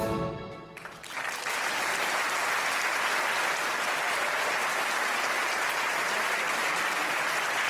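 An orchestra's final chord fades out within the first second, then audience applause starts and continues steadily.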